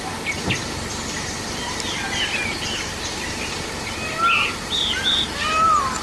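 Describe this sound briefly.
Birds calling: scattered short chirps and whistles over a steady background hiss.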